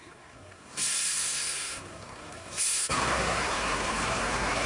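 Heavy truck's air brakes hissing in two bursts, the first about a second in and a short one about three seconds in, then the truck's diesel engine running loudly with a steady rushing noise.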